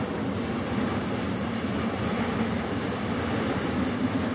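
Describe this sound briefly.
Freight wagons carrying containers and tank containers rolling past on the track: a steady, loud rumble of steel wheels on rail, with repeated clacking as the wheelsets pass over the rail.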